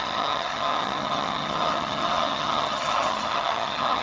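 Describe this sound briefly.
Model steam locomotive and its freight cars running along the track, making a steady whine and rolling noise.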